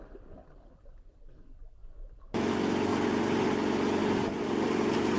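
After a faint start, a 150 hp outboard motor cuts in loud and steady about two and a half seconds in, running a boat at speed, with the rush of its wake and wind over it.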